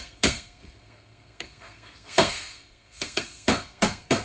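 Small hammer striking a 3/16 pin punch to drive a dowel pin out of an air-powered dart projector's barrel. First a few separate knocks, then, near the end, steady quick taps about four a second.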